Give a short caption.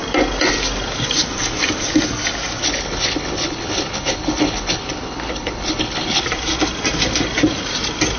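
Scattered light metal clicks and taps of hand work on a 1970 Briggs & Stratton 2 hp engine, as the wire-mesh rotating screen is pried off its flywheel. A handful of sharper clicks stand out, with quiet between.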